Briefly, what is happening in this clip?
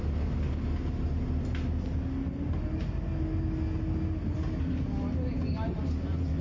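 Single-deck bus driving, heard from inside the passenger cabin: a steady low drivetrain rumble and road noise, with a held hum that shifts slightly in pitch.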